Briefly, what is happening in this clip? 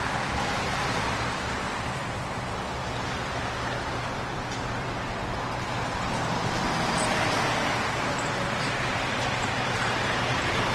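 Heavy trucks driving past, a steady diesel engine drone with tyre and road noise.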